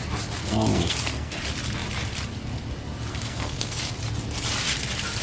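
Knife scraping and rustling as freshly caught white catfish are filleted by hand, in short irregular spells over a steady low hum.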